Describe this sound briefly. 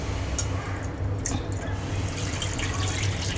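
Full-cream milk poured from a pot into a nonstick kadai, a steady splashing pour.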